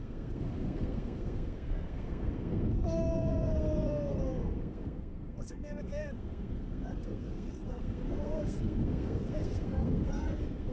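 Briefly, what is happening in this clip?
Airflow of paragliding flight rushing and buffeting over the camera microphone.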